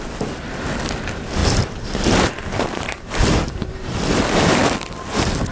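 A series of short rustling, scuffing noises, about five in all, as a handheld phone is carried and moved about.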